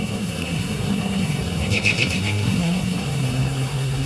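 A steady high-pitched outdoor chorus of small calling animals, with a short fast trill of about eight quick notes about two seconds in and a low hum underneath.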